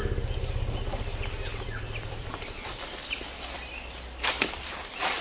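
African elephant giving a deep, pulsing rumble that fades out over about three seconds. Small birds chirp briefly, and a couple of sharp cracks come near the end.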